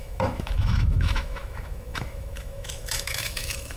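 Plastic child-safe scissors snipping paper: a scattered series of short, crisp snips and paper rustles, with a louder low thump about a second in.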